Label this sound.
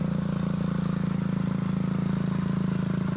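motorcycle engine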